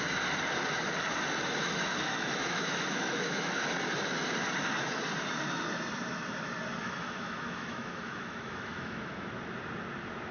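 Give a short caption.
Amtrak passenger train's diesel locomotive sounding its multi-note air horn in a series of blasts.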